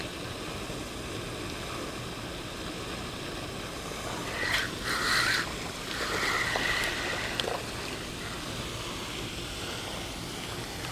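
Steady outdoor background hiss at the edge of a pond, with a few brief, louder rustling and whirring sounds around the middle.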